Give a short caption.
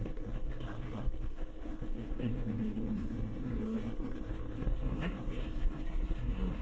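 Bus running, heard from inside the passenger saloon: a steady low engine rumble with a humming drivetrain whine that rises and falls in pitch as the bus changes speed, and scattered small rattles from the interior fittings.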